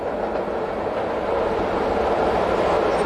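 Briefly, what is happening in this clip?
Electric locomotive-hauled train approaching on the rails: a steady rolling noise of wheels on track that grows louder as it nears.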